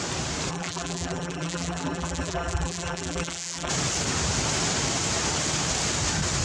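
A steady rushing hiss that grows a little louder toward the end, with a few faint clicks.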